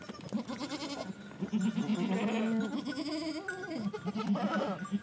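Goats bleating repeatedly, several calls overlapping one another.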